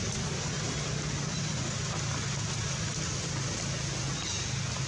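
Steady low rumble and even hiss of background noise, with a few faint, short high-pitched chirps or ticks.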